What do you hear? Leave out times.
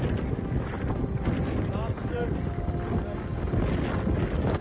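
Storm wind blasting across a phone microphone on a ship's open deck: a loud, steady rushing noise with gusts.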